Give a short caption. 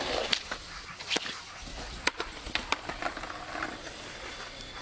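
Skateboard wheels rolling on pavement, with several sharp clacks from the board popping and landing between stretches of rolling.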